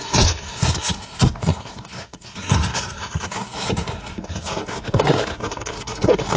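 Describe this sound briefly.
A foil-taped craft-foam airflow insert rubbing and scraping against the air conditioner's housing as it is pushed up into a tight-fitting opening, with a few sharp knocks.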